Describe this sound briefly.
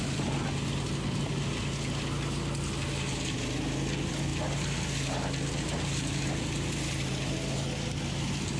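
A 20 hp Billy Goat leaf vacuum running steadily. Its engine makes a constant drone, over the rush of air as leaves are drawn into its intake hose.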